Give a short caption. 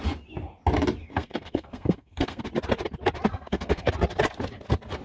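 A pen scratching along a marked line on a cardboard cereal box.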